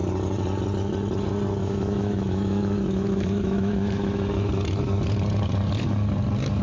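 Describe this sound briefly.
A classic car's engine running steadily at low speed as the car rolls slowly past.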